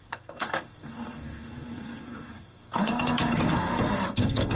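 Pioneer CLD-M301 LaserDisc player powering on: clicks as the power button is pressed, a low hum, then about three seconds in the machine's mechanism starts whirring and clattering as it initializes, the motor's pitch wavering.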